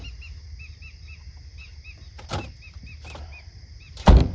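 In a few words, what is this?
car boot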